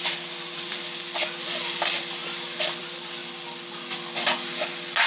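Metal spatula scraping and knocking against a pan as noodles and vegetables are tossed and stir-fried, over a faint steady sizzle. The scrapes come every second or so, the loudest about four and a half seconds in.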